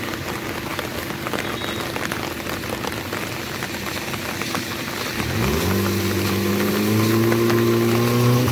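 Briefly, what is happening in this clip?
Heavy rain hissing and pattering throughout.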